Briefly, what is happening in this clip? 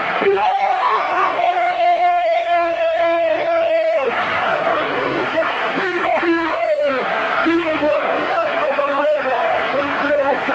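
Spanish-language football commentator's goal call: a few excited words.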